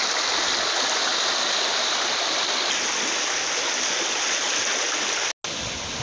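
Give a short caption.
Shallow creek water flowing over a stony bed: a steady rush of running water.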